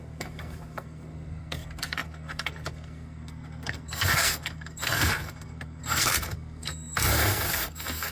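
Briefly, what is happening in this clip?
Cordless 12V drill/driver backing out a 10 mm bolt from the dash trim in several short bursts, with metallic clinking, over a steady low hum.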